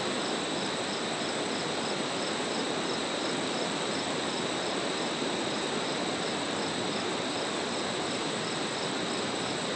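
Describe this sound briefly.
Chorus of crickets singing: a steady high trill with a regular pulsed chirping over it, over a soft even hiss.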